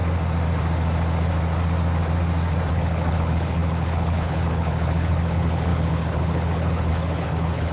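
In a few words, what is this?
car engine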